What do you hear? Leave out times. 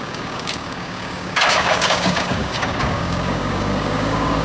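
Diesel engine of a JCB backhoe loader working a loading cycle, its pitch rising and falling again and again as it drives and lifts the bucket.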